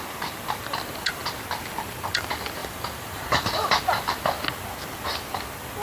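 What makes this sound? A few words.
clicks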